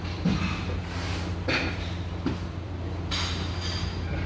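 Porcelain crockery knocking and clinking as it is handled: a few sharp knocks, the loudest about two seconds in, and a short ringing clink near the end, over a steady low hum.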